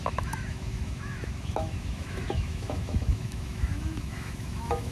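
Scattered light clicks and knocks over a steady low outdoor rumble, with a few faint bird calls.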